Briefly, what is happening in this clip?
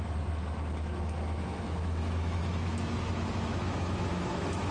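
CSX freight train's diesel locomotives approaching and passing close.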